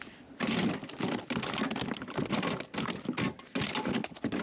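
Bass thrashing in the kayak, a rapid, irregular run of thumps and splashes starting about half a second in.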